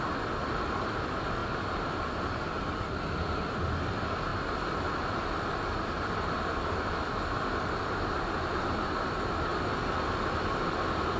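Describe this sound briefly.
Steady wind rush over the microphone and the even drone of a Suzuki Raider 150 Fi's single-cylinder engine, the motorcycle cruising at about 90 km/h.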